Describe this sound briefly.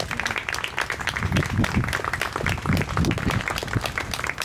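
A small group applauding.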